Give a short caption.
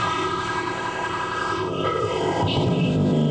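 Several motorcycle engines revving up and down again and again, with horns honking over them.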